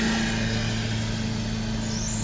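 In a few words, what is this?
car engine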